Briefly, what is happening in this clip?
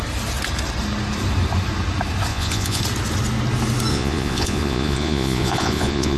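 Low, steady rumble of a motor vehicle running nearby, swelling a little mid-way, with scattered light clicks and taps of small engine parts being handled.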